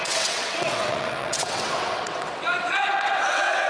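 Bamboo shinai striking each other and the armour in several sharp cracks, with stamping feet on a wooden floor. A fencer's drawn-out kiai shout starts a little before the end.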